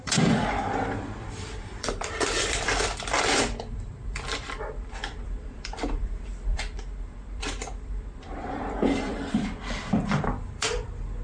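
Kitchen handling sounds: a sharp knock about half a second in, a stretch of rustling, then scattered clicks and knocks as the basket of a Philips air fryer is loaded.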